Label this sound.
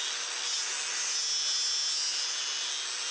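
angle grinder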